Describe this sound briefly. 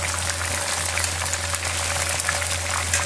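Marinated chicken leg pieces frying in deep hot oil in a kadhai, sizzling and crackling steadily over a low steady hum.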